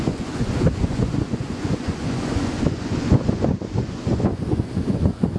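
Gusty mountain-summit wind of about 45 to 50 mph blowing hard across the microphone, buffeting it unevenly.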